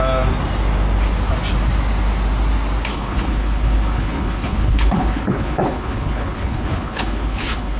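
Three sharp knocks on a wooden front door, about four and a half seconds in, the first the loudest, over a steady low rumble.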